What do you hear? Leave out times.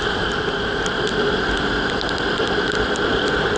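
Steady riding noise from a 110 cc scooter moving on a wet road: wind rush and engine and tyre noise run together, with scattered sharp ticks of raindrops hitting the camera.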